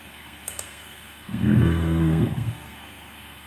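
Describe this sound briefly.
A few computer mouse clicks.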